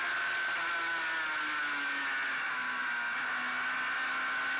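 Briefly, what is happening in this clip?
Stock car's engine running hard at high revs, heard from the car itself.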